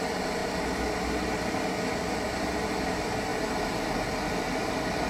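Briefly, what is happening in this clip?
Gas brazing torch flame burning steadily with a continuous rushing hiss, brazing a capillary tube joint on a refrigerator line.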